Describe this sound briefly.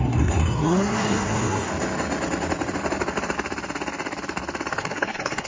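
Car engine revving hard.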